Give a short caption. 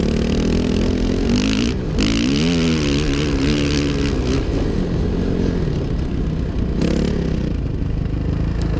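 2005 Suzuki RM-Z 450's single-cylinder four-stroke engine being ridden, revving up and down over and over as the throttle is opened and closed.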